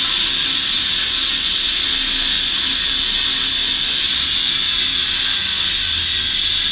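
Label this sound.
noise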